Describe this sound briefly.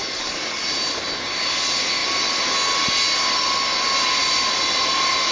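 Boeing 747-300 jet engines running at low taxi power: several steady high whines over a rushing hiss.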